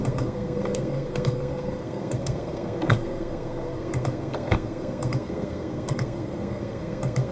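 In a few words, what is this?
keyboard and mouse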